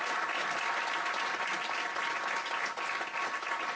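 Audience applauding, with many people clapping together.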